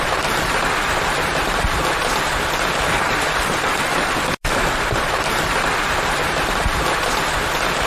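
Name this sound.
rain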